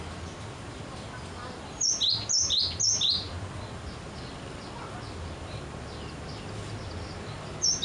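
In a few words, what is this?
tit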